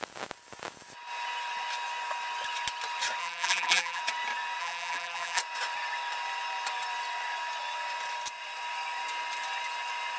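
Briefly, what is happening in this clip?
A steady whirring hum, like a small motor or fan running.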